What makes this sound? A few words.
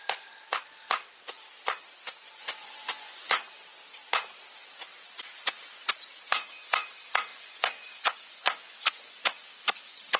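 chopping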